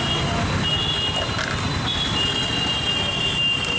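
Busy street traffic with vehicle horns sounding several times in long, high, overlapping tones.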